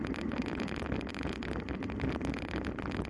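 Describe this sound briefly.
Bicycle ridden fast over rough ground during a mountain-bike marathon: steady rumble of tyres and wind on the microphone, with constant rattling and knocks from the bumps.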